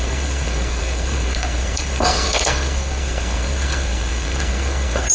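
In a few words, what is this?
hand tools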